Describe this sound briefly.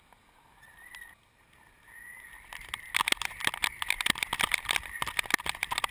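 Wind on a GoPro camera flown on a kite: a faint wavering whistling tone, broken by three long bursts of fast fluttering rattle as the rig shakes in gusts.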